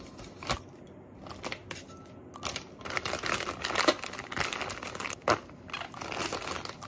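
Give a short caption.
Plastic zip-top freezer bags crinkling as sliced raw pork is dropped in with tongs and the filled bags are handled and pressed closed.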